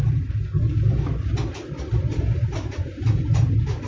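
Car cabin noise while driving slowly: a low, uneven rumble of engine and road, with occasional light knocks and rattles.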